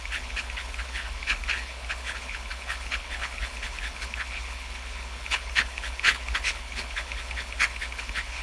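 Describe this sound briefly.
TWSBI ECO fountain pen with an extra-fine steel nib scratching faintly across paper, writing Japanese characters in quick short strokes that come in clusters with a few brief pauses.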